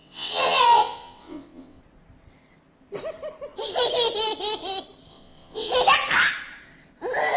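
A toddler laughing in four bursts. The longest burst, in the middle, is a quick run of giggles.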